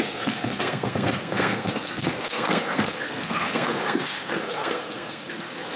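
Siberian husky puppy at rough play with a toy: scuffling and a run of sharp knocks and clicks, the loudest about two and a half seconds in.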